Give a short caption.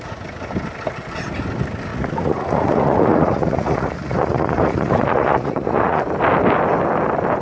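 A car moving slowly over a rough dirt track, heard from inside the cabin, with wind buffeting the microphone in irregular gusts.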